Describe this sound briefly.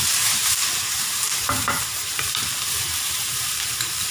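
Chopped onions, green chillies and ginger-garlic paste sizzling in hot oil in a nonstick kadhai as they are stirred with a wooden spatula.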